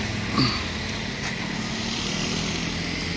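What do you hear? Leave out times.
Avanza's engine idling steadily through a newly fitted aftermarket exhaust: a JS Racing bass-type muffler and a Scott resonator, with a straight pipe in place of the centre box.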